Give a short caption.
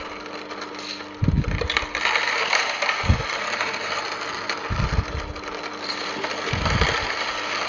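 Omega Sana EUJ-707 slow auger juicer, fitted with its blank homogenizing screen, grinding coffee beans: a steady motor hum under a gritty crunching.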